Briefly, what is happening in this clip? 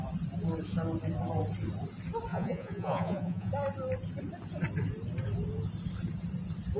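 Steady, high-pitched chorus of insects chirring without a break, with faint distant voices and a low hum underneath.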